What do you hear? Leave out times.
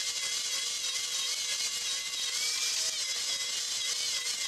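Angle grinder grinding down the welds on a steel-pipe and plate lawn edger: a steady motor whine over the hiss of the disc on steel.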